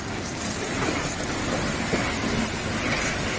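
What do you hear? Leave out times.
Roller-type vegetable sorting machine and its outlet conveyor belts running, a steady mechanical noise with a few faint knocks.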